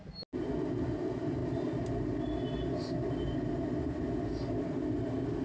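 A steady, loud kitchen roar with a constant rumble, with a few faint ticks from puffed rice being mixed by hand in a steel bowl.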